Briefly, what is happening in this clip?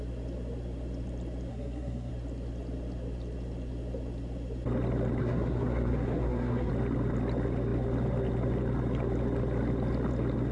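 Aquarium water noise picked up underwater: a steady low hum under a bubbling, pouring hiss from the tank's air bubblers and circulating water.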